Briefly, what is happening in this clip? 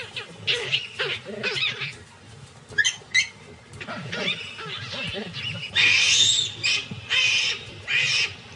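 Baboons calling and screaming, many overlapping high, wavering calls.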